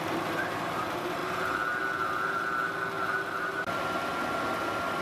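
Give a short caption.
Lagun FU 1250 tool milling machine running under power: a steady motor and gearbox hum with a thin, steady high whine.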